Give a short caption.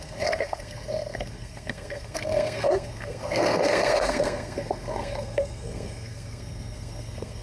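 Water splashing as catfish on a rope stringer thrash and are pulled through shallow water.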